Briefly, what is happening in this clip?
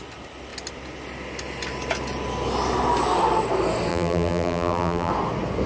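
Highway traffic passing close by on the interstate.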